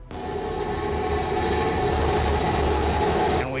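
Starship SN15's Raptor rocket engines lighting for the landing burn, heard on the SpaceX webcast audio as a loud, steady rushing roar with a low rumble beneath, starting about a third of a second in. A voice begins near the end.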